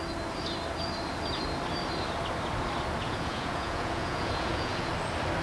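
Steady background rumble with faint, short, high bird chirps over the first half; no woodpecker drumming.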